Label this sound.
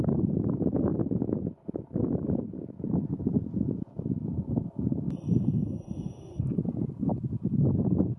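rifle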